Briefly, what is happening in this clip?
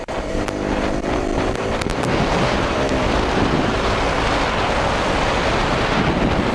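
Single-cylinder KTM motorcycle engine under way, its pitch climbing in several runs as it accelerates, with heavy wind buffeting on the microphone.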